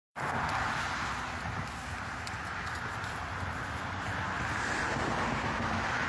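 Steady rushing outdoor background noise with a low rumble underneath, starting suddenly about half a second in.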